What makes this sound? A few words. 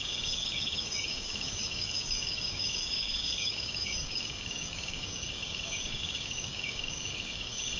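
insect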